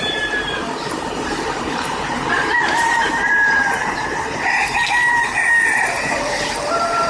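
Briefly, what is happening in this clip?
Roosters crowing, several drawn-out calls one after another and overlapping, over a steady background hiss.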